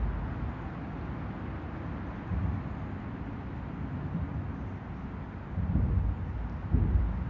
Parking Garonne, Chem. de la Garonne, Toulouse, France - bridge, metalic structure 2
pont, structure metalique, trafic, voiture, oiseaux
goute d'eau du pont